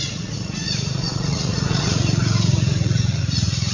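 A motor vehicle's engine running close by, a steady low drone that swells to its loudest partway through.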